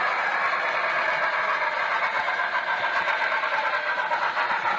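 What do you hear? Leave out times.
Broadway Limited Paragon 3 HO scale N&W steam locomotive running, its on-board sound system playing a steady steam-engine sound through the model's small speaker, mixed with the rolling noise of model wheels on track.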